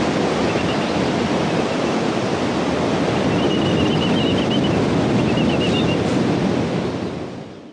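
Steady wash of small sea waves on a sandy beach, with a few faint high chirps in the background. It fades out near the end.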